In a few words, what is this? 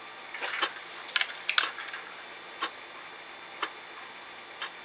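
clock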